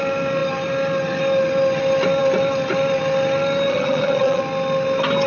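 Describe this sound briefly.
JCB 3DX backhoe loader's diesel engine and hydraulics running with a steady whine as the backhoe arm digs and lifts soil.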